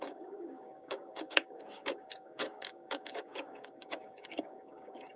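Clear glitter slime being pressed and folded by hand, giving a run of small, irregular clicks and pops, about three a second.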